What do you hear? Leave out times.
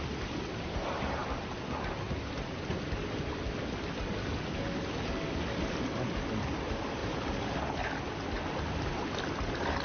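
Hot tub jets churning the water, a steady rushing, bubbling noise.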